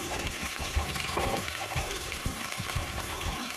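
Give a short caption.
Chopped onions frying in hot mustard oil in a metal kadhai: a steady sizzle with scattered pops and crackles.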